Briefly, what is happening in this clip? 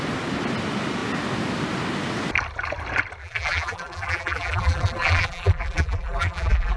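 Ocean surf breaking, a steady rush of noise.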